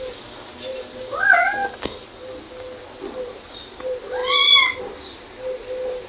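Kitten meowing twice during rough play-fighting: a short call about one and a half seconds in and a louder, longer one about four and a half seconds in. A single sharp click comes just after the first call.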